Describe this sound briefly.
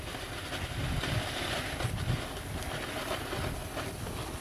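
Wind buffeting the microphone during a run down a ski slope, over a steady hiss of snow under the rider's edges that swells now and then.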